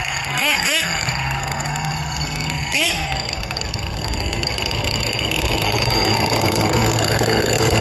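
Small nitro engine (a Nova 28.8) of an RC truggy, blipped three times in quick rising revs early on, then run steadily, getting louder toward the end as the truggy comes closer.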